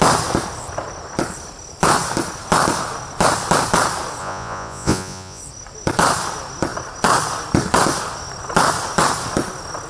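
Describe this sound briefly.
A 20 mm, 82-shot Silvesterzauber 'Street Fun' fireworks cake firing shot after shot.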